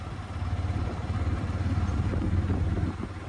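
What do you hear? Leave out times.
Auto-rickshaw's engine running as it drives, with road and wind noise heard from inside the open cab.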